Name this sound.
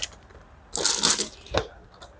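wooden discs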